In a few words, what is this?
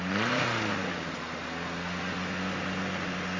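buggy engine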